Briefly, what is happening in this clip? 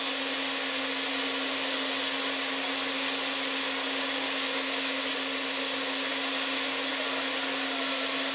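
Countertop blender running continuously, grinding whole wheat grain into wholemeal flour in its glass jug. The motor gives a steady whir with a constant hum underneath, and the level stays even throughout.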